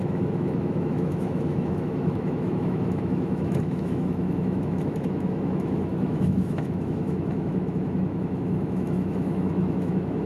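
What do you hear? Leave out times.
Medium-size route bus heard from inside the cabin while driving: a steady engine drone with road noise and a few small knocks.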